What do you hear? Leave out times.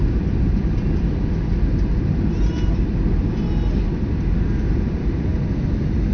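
Jet airliner cabin noise on final approach: a steady low rumble of engines and airflow.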